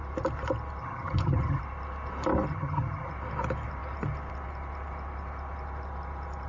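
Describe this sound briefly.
Fishing net being hauled in by hand over the side of a wooden rowboat: water dripping and splashing from the net, with scattered knocks and thumps against the wooden boat.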